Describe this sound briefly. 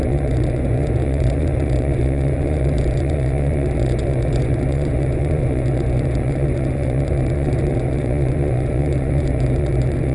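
A car driving along steadily, its engine and road noise making a constant low drone.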